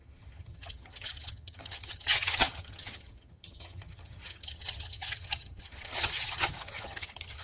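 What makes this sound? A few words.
card pack wrapper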